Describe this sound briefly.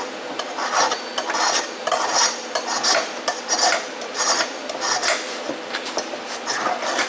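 Hand flat file scraping the inside edge of the bearing-cap bore in a Dana 44 front axle shaft's U-joint yoke ear.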